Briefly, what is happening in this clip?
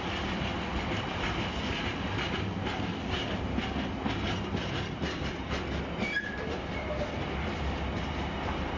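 Freight train of container flat wagons rolling past close by: a steady loud rumble and rattle of wheels on rail with a thin, continuous high squeal.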